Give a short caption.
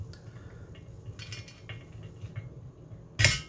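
Hard plastic model-kit parts and a small screwdriver being handled: light clicks and ticks.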